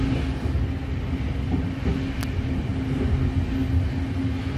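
Commuter train standing at an underground platform with its doors open: a steady low rumble with a humming tone, and one sharp click about halfway through.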